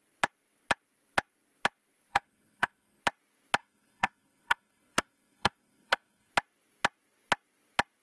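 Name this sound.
metronome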